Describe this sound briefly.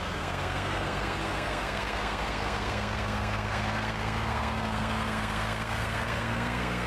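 Diesel engines of a small crawler dozer and an excavator running, the engine note dipping and recovering several times under load.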